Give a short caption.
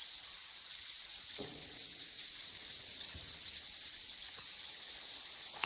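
Steady, high-pitched chorus of insects.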